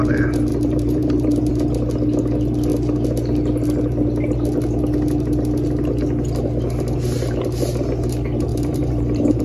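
Aquarium filter running: a steady electrical hum over a light wash of moving water. A higher tone in the hum drops out for a few seconds near the end, then returns.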